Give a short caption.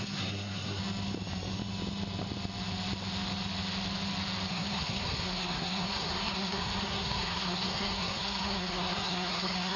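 Quadcopter's electric motors and propellers heard from the camera on board: a steady buzzing hum.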